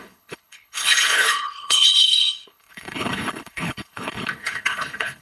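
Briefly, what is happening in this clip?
Metalworking on rectangular steel tube clamped in a bench vise. After a quiet start come loud rasping strokes.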